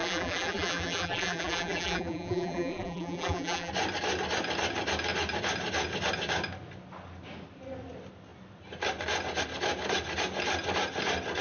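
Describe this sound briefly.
Carrot being grated on a stainless-steel box grater.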